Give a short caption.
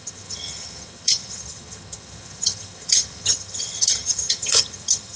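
Slime being squished and poked by hand in a glass dish, making sharp wet clicks and pops.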